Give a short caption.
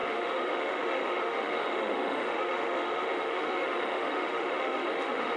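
Lionel O-gauge model trains running on three-rail track: a steady, even rumble of wheels and motors.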